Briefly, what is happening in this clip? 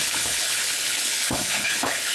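Squid strips searing in a thin film of hot olive oil in a stainless steel skillet.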